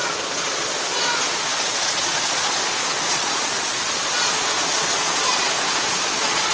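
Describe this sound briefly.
Heavy rain mixed with hail falling steadily, a dense even hiss.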